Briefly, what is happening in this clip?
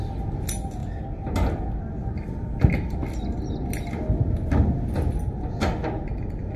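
Rugs being handled and shaken out over a wall.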